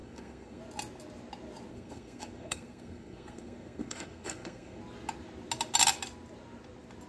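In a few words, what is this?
power drill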